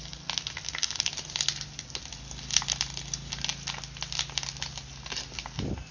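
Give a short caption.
Curry leaves frying in hot oil in a clay pot, spluttering with many quick, irregular crackles and pops as the tempering cooks.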